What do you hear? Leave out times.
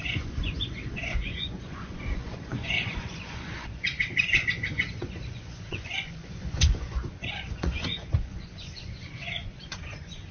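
Birds chirping in short, repeated calls at irregular intervals.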